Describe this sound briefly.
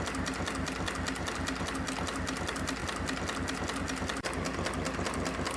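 YHM FB-220 CNC wire forming machine running at production speed, its forming slides and cutter making a rapid, steady mechanical clatter.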